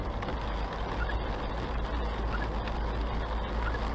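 Steady road and engine noise inside a car's cabin, driving at about 50 km/h, with a strong low rumble. A faint short chirp repeats about every second and a quarter.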